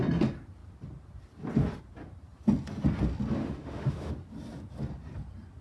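Lengths of 4x2 timber being handled on a wooden bench, scraping and knocking as they are slid and set down. The loudest bout comes right at the start, with more about one and a half and two and a half seconds in. No saw motor is running.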